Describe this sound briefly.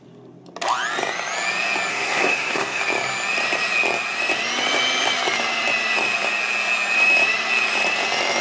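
Electric hand mixer whining steadily as its beaters whip cream cheese and sugar in a stainless steel bowl until smooth. It runs in three long spells.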